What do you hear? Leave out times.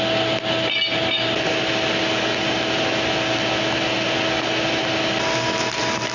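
Forge fire of burning wood and charcoal crackling and spitting sparks under forced air, over the steady hum of the forge's air blower.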